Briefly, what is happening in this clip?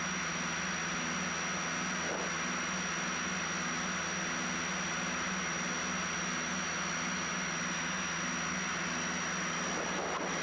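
Piper Seneca's twin piston engines and propellers droning steadily in cruise, heard inside the cabin. A thin, steady high whine runs over the drone.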